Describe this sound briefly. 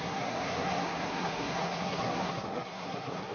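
Tractor engine running at a steady speed, a continuous droning hum.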